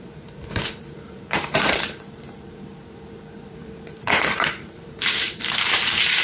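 A rolled diamond-painting canvas crinkling as it is handled, unrolled and laid flat: a few short rustles, then steady crinkling from about halfway through.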